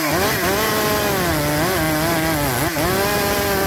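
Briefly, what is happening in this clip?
Stihl two-stroke chainsaw at full throttle cutting through a thick log, its engine pitch dipping and wavering under load.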